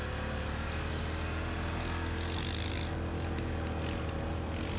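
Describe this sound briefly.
ATV engine running under way, loud and steady, its pitch rising and falling a few times with the throttle as the quad crosses rough grassland, with a haze of wind and brush noise over it.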